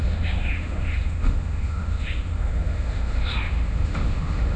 蘇澳鎮北濱公園, Yilan County - in the Park
in the Park, Traffic Sound, Birdsong sound
Yilan County, Taiwan, 28 July 2014, 15:48